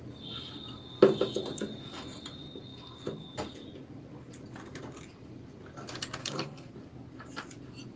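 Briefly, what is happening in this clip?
Clicks, taps and knocks of a CRT TV's main circuit board and its wiring being handled and turned over on the bench.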